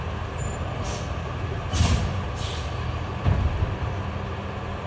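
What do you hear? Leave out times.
A large truck running further up the street: a steady low engine rumble.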